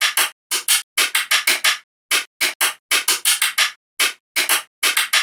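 Small magnetic balls clicking and snapping onto one another as a model is built from them: a quick, irregular run of sharp clicks, about four a second.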